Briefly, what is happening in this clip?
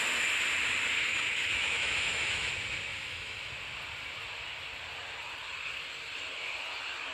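Airbus A320-214's CFM56 turbofan engines at takeoff power as the jet rolls down the runway past the listener.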